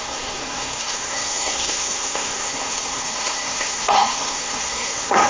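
Batter-coated potato slices deep-frying in hot oil, a steady soft sizzle with a high hiss. Two short sharp sounds stand out, about four seconds in and again near the end.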